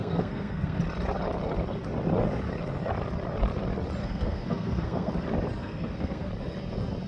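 Wind buffeting the microphone: a steady, irregular low rumble.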